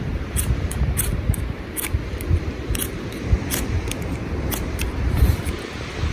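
Ferrocerium rod struck again and again with a metal striker: about a dozen short, sharp rasps at uneven intervals, throwing sparks onto tinder to light a fire.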